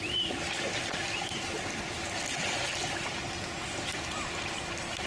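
Kayak paddles dipping into calm canal water, with soft splashes and light clicks over a steady outdoor hush.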